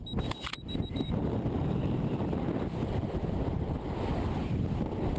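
Loud wind rush on a skydiver's helmet-camera microphone through freefall and parachute deployment, with a short break and a few sharp flaps about half a second in.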